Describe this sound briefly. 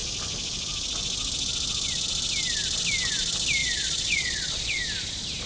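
Nature-ambience track: a steady high insect trill, like crickets.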